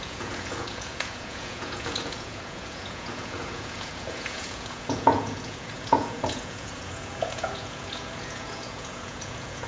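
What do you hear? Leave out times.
Sliced onions frying in a cup of oil in a kadhai, a steady sizzle while they cook toward light brown.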